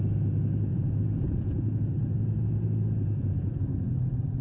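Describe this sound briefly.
Heard from inside the cab with the windows down: a 5.9 L Cummins 24-valve inline-six diesel cruising steadily at about 30 mph, a steady engine drone mixed with road and wind noise.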